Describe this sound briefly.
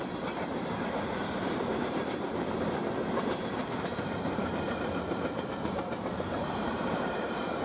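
A long freight train's empty rock hoppers and mixed freight cars rolling past close by. The wheels on the rails make a steady noise with no big rise or fall.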